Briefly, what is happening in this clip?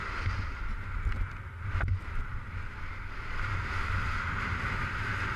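Wind buffeting a body-worn action camera's microphone during a fast ski descent. The skis hiss and scrape over the snow, rising and falling with each turn, and there are a few sharp thumps.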